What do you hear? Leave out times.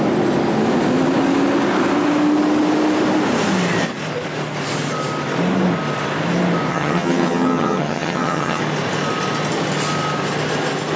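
Diesel engine of a Condor garbage truck with an Amrep HX-450 automated side loader, revving up and down over and over while it works the carts. A steady beeping alarm sounds in several stretches, and there are a few short high hisses.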